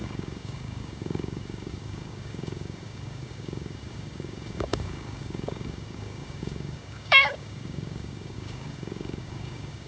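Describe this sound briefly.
Domestic cat purring softly and steadily, a low pulsing rumble, content while being massaged.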